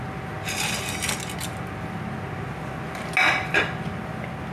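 Whole spices (cinnamon sticks, bay leaves, cardamom, cloves) dropped onto raw beef in an aluminium pot with a soft rustle, then a sharp metallic clink against the pot about three and a half seconds in, followed by a lighter one.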